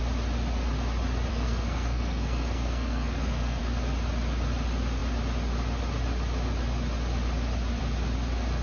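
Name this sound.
machinery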